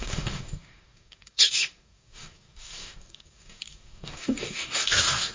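A long-haired dog moving on bedding with the phone pressed against its fur: irregular rustling and scratchy handling noise, with a short sharp noise about one and a half seconds in.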